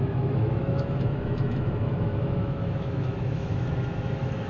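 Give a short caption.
Tractor engine running steadily, heard from inside the cab as a constant hum.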